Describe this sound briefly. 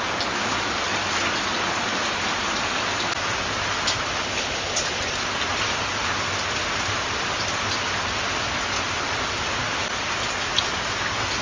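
Steady rain falling, an even continuous patter, with a few faint light taps here and there.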